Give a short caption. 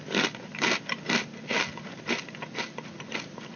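A person biting and chewing a crunchy, cracker-like chip made from vegetable pulp.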